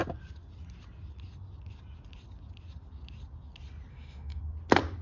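Handling noise: a screwdriver tip scraping and tapping lightly on a lawn mower carburetor, with one sharp click about five seconds in, over a low steady hum.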